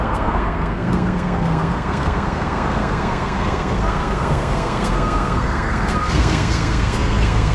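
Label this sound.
siren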